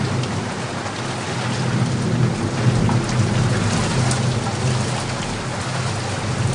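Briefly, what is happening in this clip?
Steady rain with thunder.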